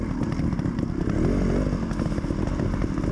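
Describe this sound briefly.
GasGas TXT 250 two-stroke trials bike engine running while riding, its pitch rising and falling with the throttle.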